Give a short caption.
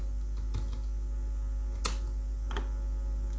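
Steady electrical mains hum with a few scattered computer keyboard key presses and clicks.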